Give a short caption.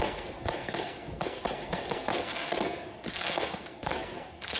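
Aerial fireworks firing shot after shot: sharp bangs of shells launching and bursting overhead in quick, irregular succession.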